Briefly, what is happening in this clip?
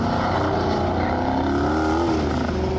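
Dodge Challenger engine revving up and falling back again and again as the car accelerates and brakes through a tight autocross cone course.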